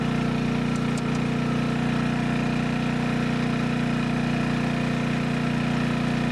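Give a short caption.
A small engine running at a steady speed, a constant drone with no change in pitch.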